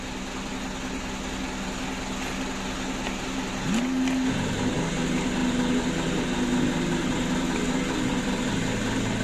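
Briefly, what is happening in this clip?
Steady mechanical drone in the background.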